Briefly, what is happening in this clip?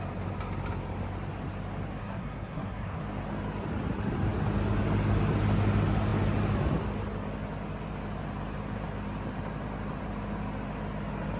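Lakewood P-23 20-inch box fan starting up.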